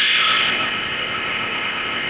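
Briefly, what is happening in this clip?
Two blasts of a diesel locomotive horn played by the sound decoder's small speaker in an N-scale Amtrak P42 model.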